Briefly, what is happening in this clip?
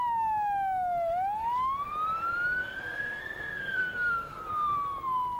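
Wailing siren on a Mitsubishi Pajero with a roof light bar.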